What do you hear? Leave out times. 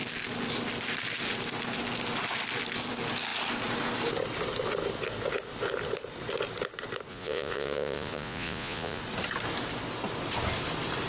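Clicking and crackling of small hard candy pieces and wafers being poured out of plastic containers onto cotton candy.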